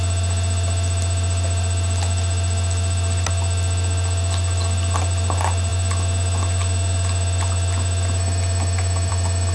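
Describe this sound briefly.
A dog gnawing a raw veal breast bone.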